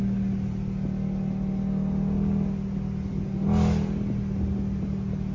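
Dodge Charger R/T's 5.7-litre HEMI V8 running hard at a steady pitch as the car is driven. A short, louder burst comes about three and a half seconds in.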